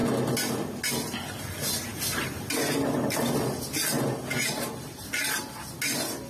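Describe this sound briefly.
Metal spatula stirring and scraping grated coconut around an aluminium wok as it dry-roasts for serundeng: a continuous rustling scrape with frequent sharp clicks of the spatula against the pan.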